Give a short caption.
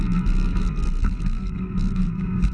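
Steady low rumble of wind buffeting a handlebar-mounted camera's microphone while a bicycle is ridden along the road.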